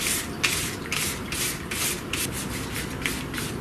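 A paintbrush brushing paint onto a paper bag in quick, faint back-and-forth strokes, about three a second.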